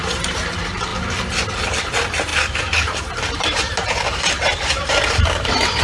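Scissors snipping through a cheap paper plate: a run of irregular small snips and crunches, over a faint steady hum.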